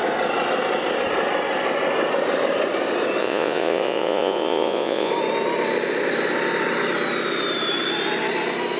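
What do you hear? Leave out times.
Radio-controlled model trucks running under load, their electric drive motors and gearboxes whining steadily, with the pitch rising and falling as the throttle changes.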